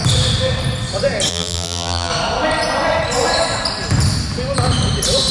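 A basketball bouncing on a wooden hall floor, a run of short low thumps as it is dribbled up the court, with voices in the background. The sound rings in the large sports hall.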